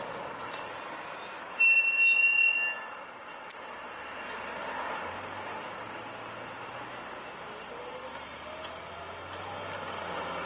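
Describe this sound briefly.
Fire engine pulling out and driving past.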